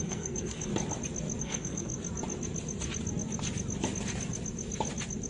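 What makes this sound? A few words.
tennis ball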